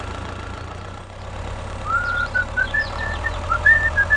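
Tractor engine running steadily at idle with a low hum. From about two seconds in, a run of short high-pitched chirps sounds over it.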